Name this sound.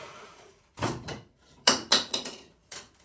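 power tool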